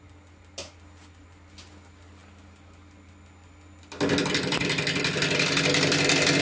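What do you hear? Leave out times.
A wood lathe spins a faceted blank of green, wet wood with a low motor hum and a couple of small clicks.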